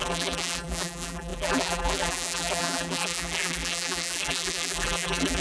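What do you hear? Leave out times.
Clear plastic bags holding resin model-kit parts crinkling and crackling as they are handled, in irregular quick crackles and clicks.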